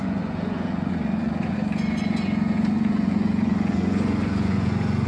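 Small engine of a trackless kiddie train ride running steadily with a low, even hum as the train drives along.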